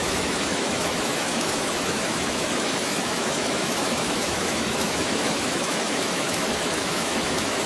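Steady, even hiss of rain falling, with a faint crackle of drops.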